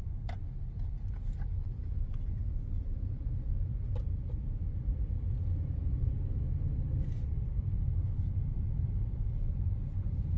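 Steady low road and engine rumble in the cabin of a moving Hyundai i20, with a few faint scattered clicks. The clicks fit the car's rattle on uneven roads, which came from spectacles loose in the sunglass holder.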